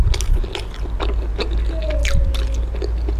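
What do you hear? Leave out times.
Crunching and chewing of a deep-fried chicken drumstick's crispy batter coating, with many sharp crackles of the crust between softer chewing.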